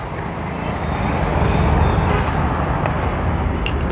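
Outdoor background rumble with no speech, swelling to its loudest about two seconds in and then easing off.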